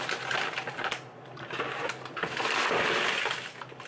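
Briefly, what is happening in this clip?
Plastic bag of frozen jumbo shrimp rattling and crinkling as it is shaken.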